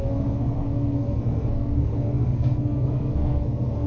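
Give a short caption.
Modern tram running along, heard from inside the car: a steady low rumble of the running gear on the rails.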